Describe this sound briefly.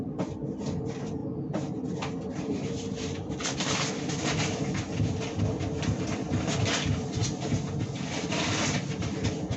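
Hand scrubbing and wiping at a gas stove burner.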